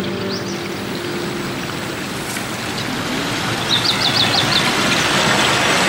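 Steady splashing of water from a fountain spout into its basin. A small bird gives a quick run of about six high chirps about four seconds in.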